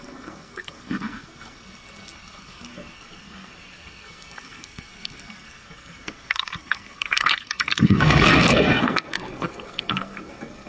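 Underwater gurgling of a scuba diver's exhaled bubbles. It is faint at first, with a few clicks, then a loud burst of bubbling about seven and a half seconds in that lasts a couple of seconds.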